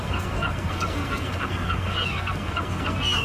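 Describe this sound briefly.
Waterbirds calling.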